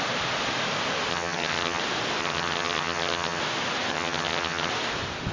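Waterfall: a steady, even rush of falling water. Near the end it changes to a lower, uneven rush.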